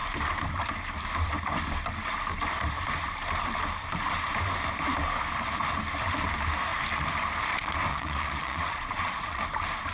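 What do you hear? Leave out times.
Water rushing and slapping against the bow of a carbon surf ski as it is paddled through small chop, with irregular splashes.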